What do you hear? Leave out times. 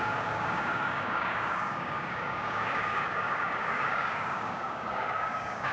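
Steady freeway traffic noise: a continuous hiss of tyres on wet road, with engines and a faint whine running under it.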